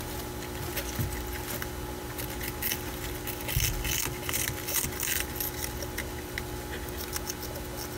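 Hamster nibbling a crisp lettuce leaf: faint crunchy snips and crackles, bunched around the middle, with a soft bump among them.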